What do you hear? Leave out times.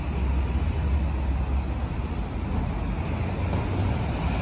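Diesel MCI coach buses driving by with engines running, over a steady traffic rumble.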